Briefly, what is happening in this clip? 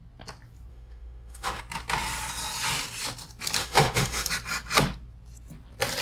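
Box cutter slicing down the corners of a corrugated cardboard box. Small scrapes come first.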